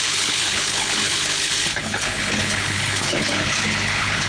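Vibratory bowl feeders of a hardware counting and packing machine running: a steady electric hum under a dense, sizzling rattle of steel screws and washers jostling around the stainless bowls, with scattered small clicks. The rattle is loudest in the first two seconds.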